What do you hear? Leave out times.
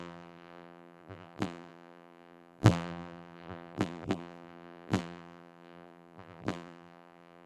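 Aerial firework shells bursting one after another.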